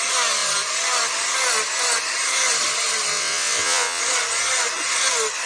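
Electric angle grinder with a sanding disc sanding down a carved wooden piece, a steady gritty hiss over the motor's whine, which wavers in pitch as the disc is worked over the wood.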